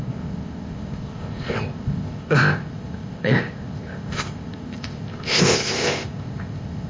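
A few short coughing sounds, the sharpest about two and a half seconds in, then a man slurping a mouthful of instant ramen noodles in one long slurp near the end.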